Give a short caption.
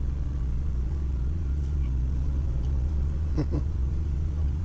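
Semi truck's diesel engine idling steadily, heard from inside the cab.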